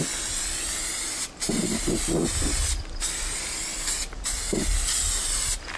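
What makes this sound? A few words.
spray can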